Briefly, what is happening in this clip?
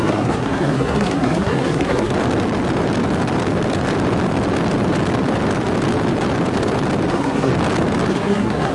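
Cruiser motorcycle ridden at steady road speed: the engine running and wind rushing over the microphone make a loud, even noise with no change in pitch.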